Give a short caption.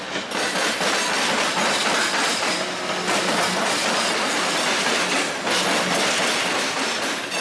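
Freight cars rolling past with steady wheel-on-rail noise.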